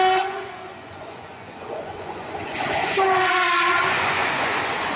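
WAP-4 electric locomotive's air horn sounding two blasts, one at the start and another about three seconds in, as the express train runs through the station at speed. Between and after the blasts the rush and rumble of the train grows as the locomotive and coaches pass.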